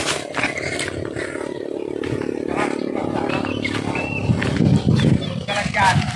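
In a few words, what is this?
small engine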